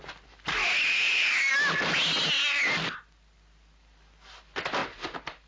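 Two long, screeching cat yowls, one after the other, each about a second, high and wavering before falling away. Near the end come a few sharp hits.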